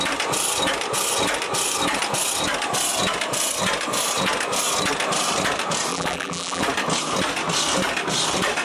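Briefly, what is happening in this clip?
1905 Reid 15-horsepower hot-tube two-cycle oilfield engine running steadily, with an even beat of exhaust strokes.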